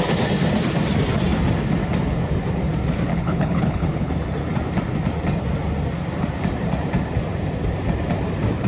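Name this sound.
steam train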